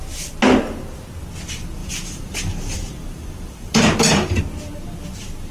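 Kitchenware being handled: one sharp knock about half a second in, then a short clatter of knocks around four seconds in, with quiet between.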